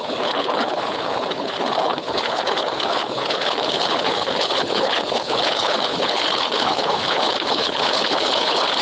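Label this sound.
jet airliner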